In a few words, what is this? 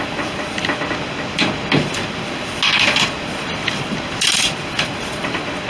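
torque wrench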